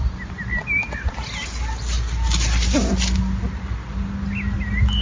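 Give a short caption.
A hen making soft, scattered clucks and small chirps while foraging in grass.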